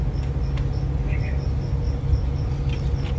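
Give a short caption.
Steady, evenly pulsing high insect chirping over a low background rumble, with scattered light taps.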